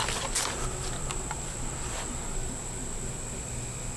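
A few light clicks and taps of a VEPR AK rifle being handled and turned over, the sharpest about half a second in, over a steady high insect drone.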